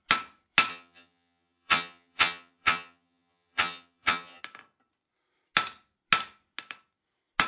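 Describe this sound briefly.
Hand hammer blows on a red-hot square steel bar against an anvil, drawing out a fire poker shaft.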